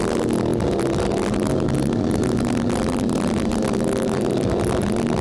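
Death metal band playing live at full volume: heavily distorted guitars and bass with drums, a dense, unbroken wall of sound.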